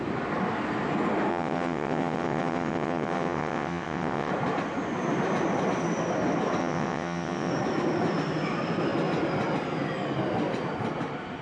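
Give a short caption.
Electric commuter train passing a Japanese railway level crossing, its wheels rumbling and clattering over the rail joints with a faint high whine that falls slowly in pitch.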